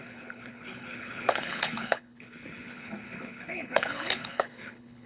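Indistinct voices in a small room, with a few sharp clicks and a steady low hum.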